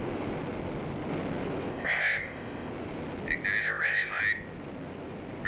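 Steady rushing noise of an air-to-ground radio link, broken by short, garbled bursts of radio transmission about one and a half seconds in, around the middle, and just before the end.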